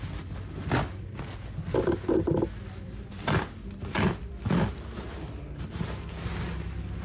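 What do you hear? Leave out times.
Plastic bubble wrap crinkling and crackling as it is slit with a utility knife and pulled off a cardboard box.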